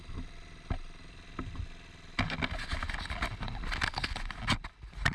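Dirt bike engines idling, with a few knocks. From about halfway, a loud crackling, knocking noise covers them and cuts off suddenly near the end.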